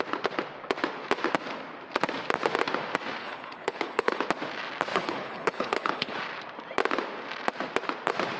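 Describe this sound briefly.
Fireworks display.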